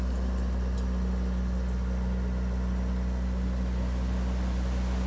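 Amel Super Maramu ketch's inboard diesel engine running steadily under way: an even, deep drone that does not change.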